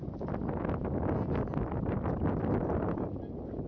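Wind buffeting a phone's microphone in a steady, dense rumble that swells a little in the middle.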